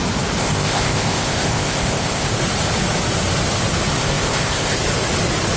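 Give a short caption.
Roar of a large waterfall.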